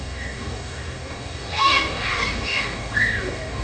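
A child's voice, faint and in the background, for about a second and a half in the middle, over a low steady hum.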